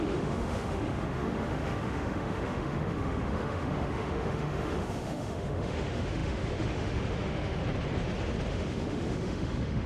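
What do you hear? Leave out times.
Steady, loud wind rush and buffeting on a camera's microphone carried through the air in wingsuit flight.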